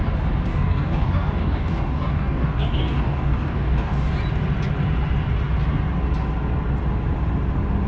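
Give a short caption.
A vehicle engine running steadily at low revs.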